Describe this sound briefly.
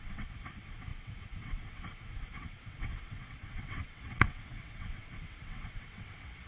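Steady rush of a whitewater mountain creek, with scattered knocks and clicks.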